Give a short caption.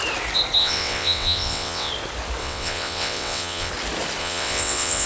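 Riverside nature ambience: songbirds over a steady soft rush like flowing water.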